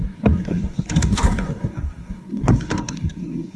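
Handling noise of a spinning rod and reel being worked aboard a small fishing boat: a run of irregular knocks and clicks mixed with low thumps.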